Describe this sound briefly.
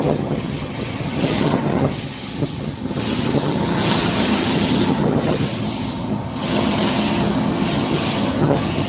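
Mercury Verado 300 hp V8 outboard running steadily at high speed, its constant engine tone under heavy wind buffeting on the microphone and water rushing along the hull, swelling and easing irregularly.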